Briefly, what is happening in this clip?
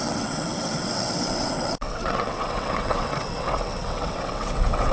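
Single-burner propane camp stove running steadily, a constant roar under a stainless steel kettle of heating water.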